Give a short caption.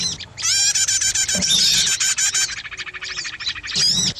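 Bird-lure recording of many small songbirds calling at once.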